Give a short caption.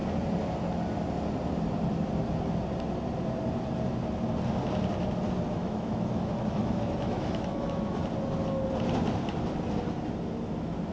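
Scania single-deck bus under way, heard from inside the passenger saloon: steady engine and road noise.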